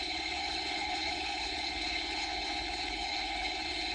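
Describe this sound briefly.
John Deere tractor engine running steadily under way.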